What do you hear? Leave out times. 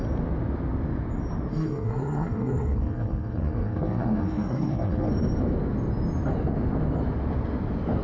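Steady low rumble of city street traffic from passing cars, taxis and buses.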